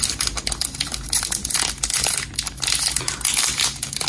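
Foil wrapper of a Magic: The Gathering Kaldheim Collector Booster pack crinkling in the hands: a dense, irregular crackle as the sealed pack is handled.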